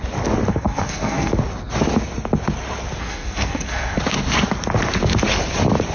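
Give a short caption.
Footsteps crunching in packed, trampled snow.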